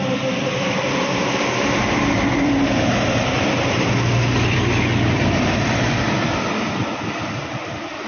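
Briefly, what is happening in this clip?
Concrete mixer truck driving past on a wet road.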